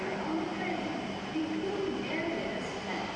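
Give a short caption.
E7 series Shinkansen train standing at a station platform with its onboard equipment running: a steady low hum with a constant low tone, under indistinct background voices.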